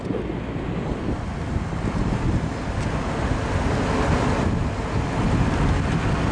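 Porsche 944 inline-four engine running under way, with heavy wind buffeting on the microphone and tyre and road noise.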